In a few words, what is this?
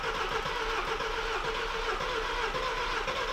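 car engine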